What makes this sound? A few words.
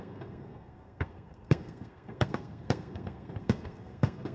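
fireworks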